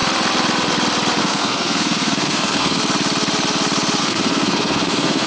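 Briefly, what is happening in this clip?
Straight-piped 6.5 hp Tecumseh OHV single-cylinder four-stroke engine on a mini bike, running under load while riding.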